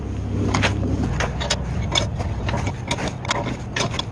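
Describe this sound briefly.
Hand wrenches clicking and scraping on the outer tie rod end's stud and nut: an adjustable wrench turns the nut while a 10 mm wrench holds the stud, which otherwise spins with the nut.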